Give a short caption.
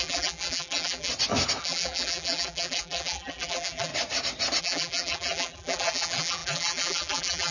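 A hand-held saw blade cutting through the plastic housing of an inline sediment filter, in rapid back-and-forth strokes. The sawing comes in several runs.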